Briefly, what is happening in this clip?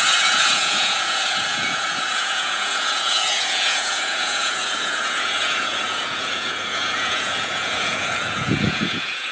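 Steam locomotive moving off along the line, its steady hiss of steam and running noise slowly fading as it draws away.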